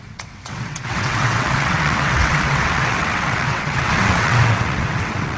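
A few faint clicks, then, about half a second in, a steady hiss of background room noise that holds without change.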